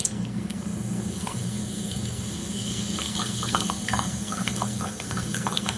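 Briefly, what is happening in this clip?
Sparkling water from a can and red Gatorade from a bottle poured together into a glass.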